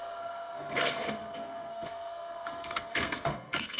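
Steady high-pitched whine from a powered Sihlin SE2 inverter drive running at 50 Hz with no motor connected. The whine stops about three seconds in as the drive is switched off, followed by a flurry of sharp clicks and knocks from its plastic parts being handled.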